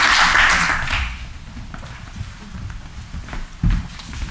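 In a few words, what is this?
applause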